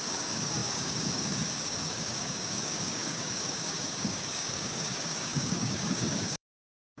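A steady rushing hiss with a bright high edge, cutting off abruptly about six and a half seconds in.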